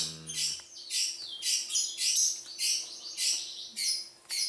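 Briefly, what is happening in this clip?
Lovebird chattering.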